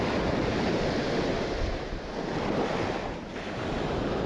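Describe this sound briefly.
Surf washing onto the beach with wind buffeting the microphone, a steady rushing noise that swells and eases as the waves come in.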